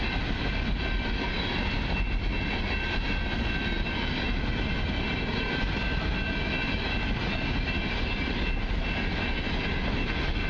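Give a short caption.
Freight train of open-top hopper cars rolling steadily past: a continuous rumble of steel wheels on rail, with a few steady high ringing tones over it.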